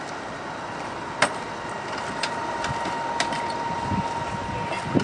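Machinery running steadily with a constant whine, broken by a few sharp metallic clicks; the loudest click comes about a second in.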